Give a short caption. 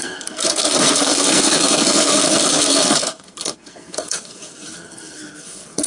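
Sewing machine stitching a half-inch seam that joins a cuff to a kurta sleeve.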